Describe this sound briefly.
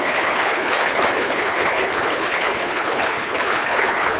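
An audience applauding.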